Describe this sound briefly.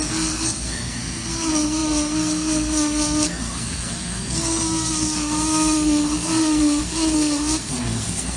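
Electric nail drill with a fine bit grinding loose skin from around the nail edge in dry drill care. It gives a buzzing whine that wavers slightly in pitch, with a scratchy hiss alongside, and comes and goes in three stretches.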